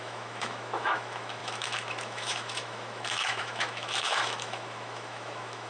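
A card laid on the table with a light tap, then a trading-card pack's wrapper crinkling and being torn open, with the loudest rustling bursts about three and four seconds in.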